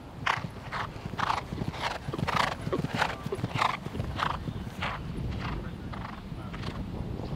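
A horse galloping on turf after jumping a brush fence: hoofbeats in a steady rhythm of about three strides every two seconds, fading as it moves away near the end.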